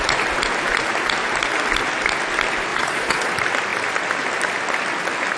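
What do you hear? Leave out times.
A large assembly of parliamentarians applauding at length.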